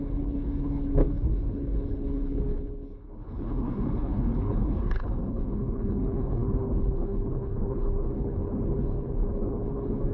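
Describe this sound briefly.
Ferrari 458 Spider's 4.5-litre V8 engine and exhaust running at steady revs at highway speed, over road and wind noise.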